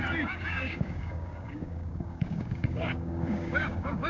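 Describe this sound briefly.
Distant shouts and calls of players and onlookers across a football pitch, with a few sharp thuds of the ball being kicked.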